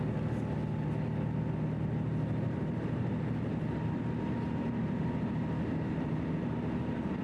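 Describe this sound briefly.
Running sound inside a JR Tokai KiHa 75 diesel railcar.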